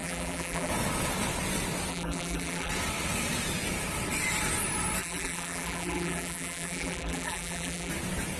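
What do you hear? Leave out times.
Loaded freight train's boxcars rolling past at close range: a steady rumble and rattle of steel wheels on the rails and the cars clanking over the track.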